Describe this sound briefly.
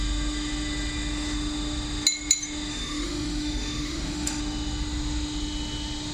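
Steel tooling parts of a self-clinching fastener insertion press clinking as they are handled and fitted by hand: about ten short, sharp metallic clinks, several in quick pairs.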